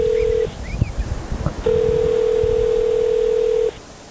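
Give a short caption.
Telephone ringback tone heard over the line while an outgoing call rings unanswered.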